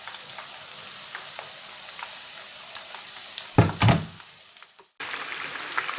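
Battered chicken strips deep-frying in hot oil in a pan: a steady sizzle. About three and a half seconds in another strip is lowered into the oil, with a louder burst and a thump; the sound drops out for a moment, then the sizzling resumes.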